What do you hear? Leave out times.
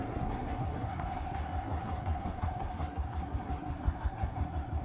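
Fishing boat's engine running steadily under way, a steady whine over a fast, even low throb.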